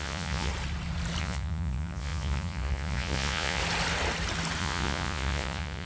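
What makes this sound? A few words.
sea waves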